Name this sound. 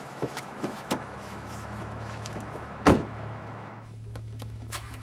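car door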